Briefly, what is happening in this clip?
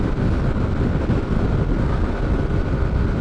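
Maxi-scooter engine running under throttle at road speed.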